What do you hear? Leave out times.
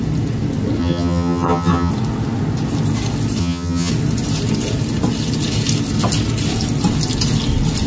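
Rice frying in a pan, stirred and scraped with a wooden spoon.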